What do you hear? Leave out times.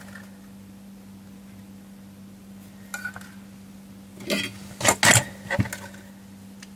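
Tools and plastic instrument-cluster parts being handled and set down on a towel-covered table.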